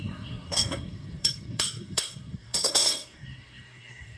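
Sharp metallic clinks and knocks, about six in the first three seconds, then quieter handling, as a stuck T2 Terminator muzzle brake is worked loose from a rifle's threaded muzzle.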